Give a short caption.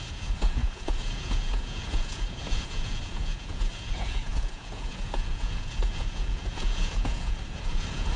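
Windsurf board sailing at speed over chop: water rushing and hissing along the hull, with frequent irregular knocks and slaps as the board hits the waves. Heavy wind rumble on the boom-mounted camera's microphone.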